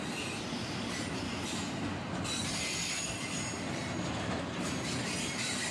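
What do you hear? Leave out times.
Double-stack intermodal freight cars loaded with shipping containers rolling past: steel wheels on the rails giving a loud, steady rumble and clatter, with brief high-pitched wheel squeals now and then.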